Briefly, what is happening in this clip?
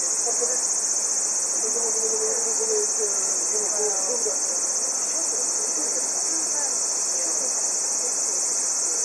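Insects droning steadily in a continuous high-pitched drone.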